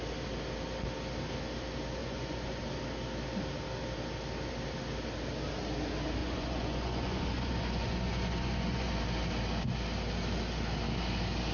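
Steady mechanical hum with a low rumble and faint held whine tones. There is a light knock about half a second in and a louder thump near the end.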